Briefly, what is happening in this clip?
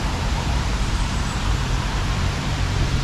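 Road traffic passing.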